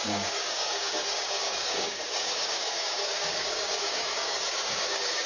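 Steady hiss of radio static from a spirit box (PSB11) being used to seek answers, with faint voice-like fragments in the static near the start.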